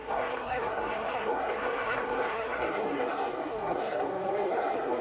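Helicopter flying overhead: a steady engine and rotor drone with a whining tone that drops slightly in pitch about three seconds in.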